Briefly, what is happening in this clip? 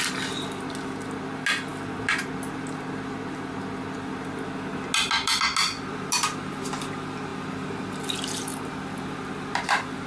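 Fish and squash curry simmering in a kadai on an induction cooktop, with liquid bubbling over a steady low hum.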